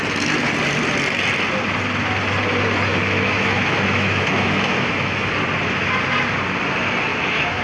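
A motor vehicle's engine running steadily as a low drone, over constant traffic noise.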